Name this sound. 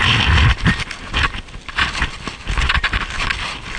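footsteps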